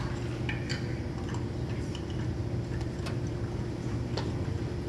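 Scattered faint clicks and light taps from small magic props being handled at a table, over a steady low hum.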